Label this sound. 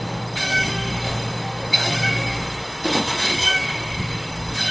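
locomotive bell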